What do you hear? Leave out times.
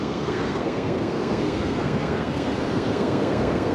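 Ocean surf breaking and washing up the beach, with wind buffeting the microphone: a steady, unbroken wash of noise.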